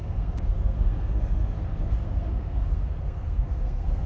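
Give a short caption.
Road noise inside a moving car's cabin: a steady low rumble of engine and tyres at cruising speed.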